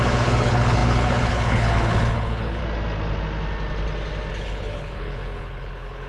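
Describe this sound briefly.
Farm tractor's diesel engine running under load while working its front loader.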